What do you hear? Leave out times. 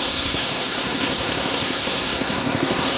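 Single-cylinder diesel engine running steadily with a rapid chugging pulse, driving a circular sawmill blade through medang kuning wood.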